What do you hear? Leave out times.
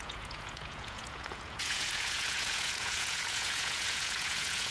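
Food sizzling loudly in hot oil.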